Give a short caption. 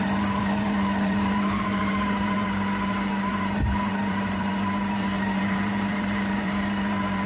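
Electric kitchen mixer starting up.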